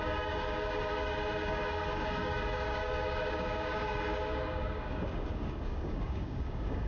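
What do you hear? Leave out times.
A passenger train rolls along with a steady rumble and a few clicks from the wheels.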